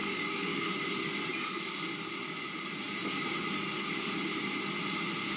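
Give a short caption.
Sawmill bench saw running steadily as timber is fed through it.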